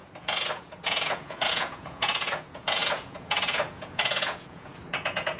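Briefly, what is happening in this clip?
Spring-retractable air hose reel (ReelWorks) ratcheting as the hose is pulled out.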